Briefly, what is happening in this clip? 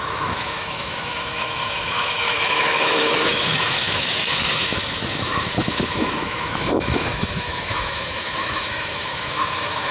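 Jouef model train, a DB class 139 electric locomotive pulling wagons, running on sectional track.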